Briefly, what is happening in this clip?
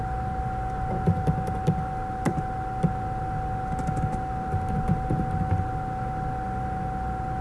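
Computer keyboard keystrokes, a few at a time at an irregular pace, over a steady high-pitched electrical hum.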